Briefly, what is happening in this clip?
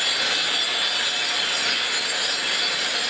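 Metabo angle grinder with a shrouded cup wheel grinding a coated concrete floor.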